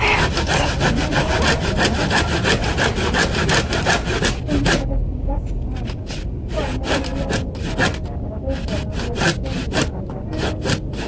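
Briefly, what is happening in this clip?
A hand saw cutting through wood at the base of a tree trunk: a run of quick, regular back-and-forth strokes.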